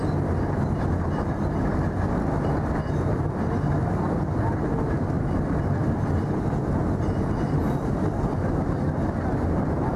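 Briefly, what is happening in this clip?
Narrow-gauge forest railway train running along the track, heard from aboard a carriage: the steady, loud running noise of the wheels and coaches.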